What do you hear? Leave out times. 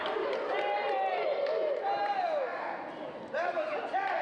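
A pro wrestling match in a large, echoing hall.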